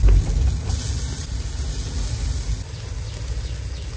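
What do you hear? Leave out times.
Chicken feet grilling on a wire rack over a charcoal brazier, the fire sizzling and crackling with an occasional pop.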